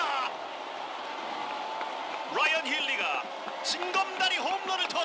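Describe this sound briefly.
Baseball TV broadcast sound: commentators' voices over a steady stadium crowd din as a home run is hit.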